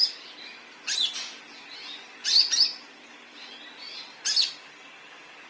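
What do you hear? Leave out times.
Caged konin, a small sunbird, calling.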